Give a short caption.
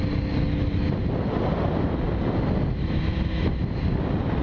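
Motorcycle riding at speed, heard from the moving bike: engine running under loud, steady wind rush across the microphone.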